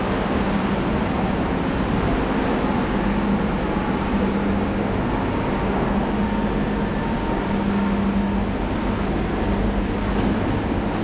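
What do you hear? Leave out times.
Steady hum of a Singapore MRT train standing at the platform with its doors open, with a low steady tone that swells and fades slightly.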